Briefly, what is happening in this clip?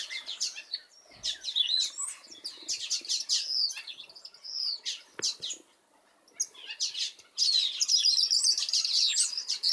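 Small aviary finches and waxbills chirping and calling: many short high-pitched calls.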